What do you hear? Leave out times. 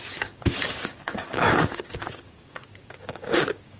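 Cardboard shipping box being torn open by hand.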